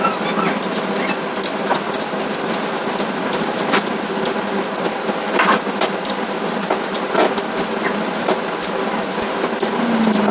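Scattered small clicks and light taps of hand tools against a circuit board during soldering, a few louder ones around the middle, over a faint steady hum.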